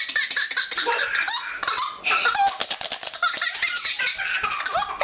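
A baby laughing hard, high pitched giggles coming in quick repeated bursts with short breaths between.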